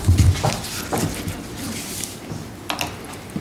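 Scattered knocks, thuds and rustles of someone moving about near a microphone, with a sharper click a little after two and a half seconds in.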